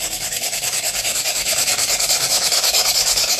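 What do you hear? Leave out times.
Sandpaper rubbed back and forth over the rim of a glazed ceramic mug in fast, even scrubbing strokes.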